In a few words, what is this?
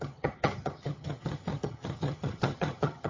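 knife chopping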